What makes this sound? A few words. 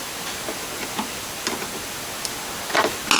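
flyback transformer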